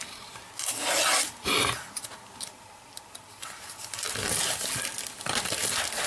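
Clear plastic shrink-wrap around a stack of laser-cut plywood sheets being slit with a hobby knife and pulled off by hand, crinkling and tearing. There are two short bursts of crackle about a second in, then steady crinkling over the last two or three seconds, loudest near the end.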